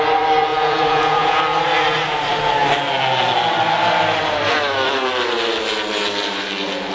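Racing motorcycle engine at high revs as the bike runs down the straight. Its note holds and rises slightly, then drops sharply in pitch about four and a half seconds in as the bike passes close by, and falls away after.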